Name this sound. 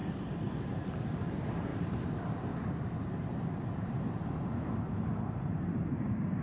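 jet engine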